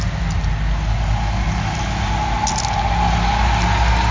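A steady low rumble, with a faint steady hum coming in about a second in, and a few sharp clicks of small clam shells as a hand picks through them in a plastic bowl.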